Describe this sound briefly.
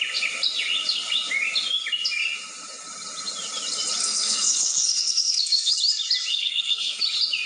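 A chorus of many birds chirping and calling at once, short rising and falling notes overlapping continuously, over a steady high insect hum.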